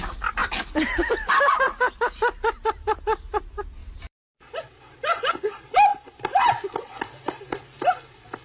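A dog barking in a fast, even run of short barks, about four a second, which cuts off suddenly. After a brief gap come irregular voice-like sounds and animal calls.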